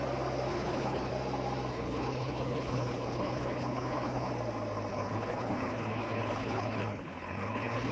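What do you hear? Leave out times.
Steady engine-like running sound with a constant low hum, as of a small construction machine, dipping briefly and picking up again several times.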